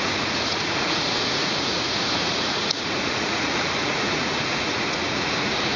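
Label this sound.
river rapids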